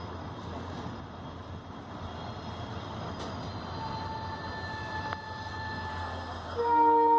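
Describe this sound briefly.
Train running with the steady low hum of an EMD WDP-4 diesel locomotive.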